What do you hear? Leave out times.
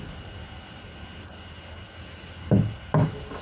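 Scattered clicks and taps of a double-blade guillotine cigar cutter being handled.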